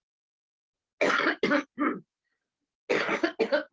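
A woman coughing: a run of three short coughs about a second in, then a quicker run of coughs near the end.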